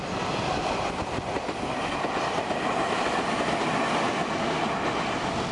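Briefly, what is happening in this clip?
Japanese level-crossing alarm ringing with steady pitched tones while a Tokyu Tamagawa Line train passes.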